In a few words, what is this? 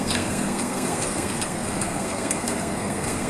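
bird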